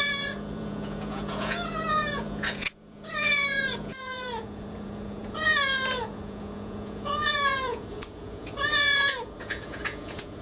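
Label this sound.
cat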